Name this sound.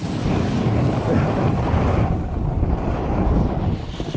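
snowboard on snow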